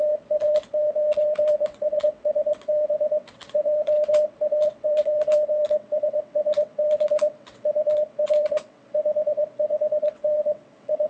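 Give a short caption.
FLEX-5000 transceiver in CW mode on the 6-metre band. First comes steady band hiss through a narrow CW filter.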